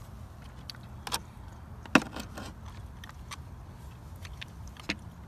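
Scattered light clicks and taps from handling a plastic jug and its alligator-clip leads, the loudest about two seconds in, over a low steady background hum.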